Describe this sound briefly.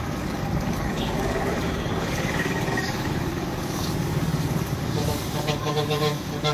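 Street traffic with vehicle horns honking over the steady sizzle of eggs frying in an iron wok on a gas burner, with occasional sharp clinks and scrapes of a steel ladle against the wok.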